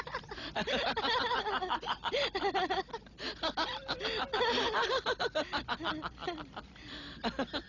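Human laughter: a voice laughing in quick, pitched bursts, trailing off near the end.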